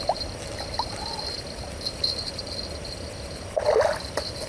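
A hooked catfish splashing briefly at the water's surface about four seconds in, as it is reeled to the bank on a bent rod, with a few faint ticks before it.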